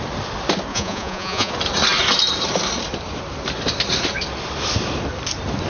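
Metal-framed folding camp chair being turned and shifted on brick paving, with a few sharp knocks and a scraping stretch about one and a half seconds in, over a steady low rumble.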